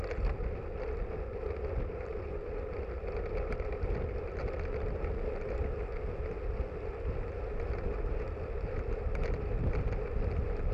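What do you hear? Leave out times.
Wind buffeting the microphone of a bike-mounted camera on a moving road bike, with a steady rumble of tyres on tarmac beneath it.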